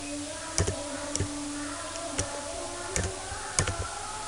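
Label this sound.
computer mouse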